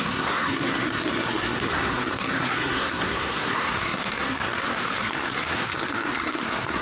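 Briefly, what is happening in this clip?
Steady rain falling continuously, an even hiss.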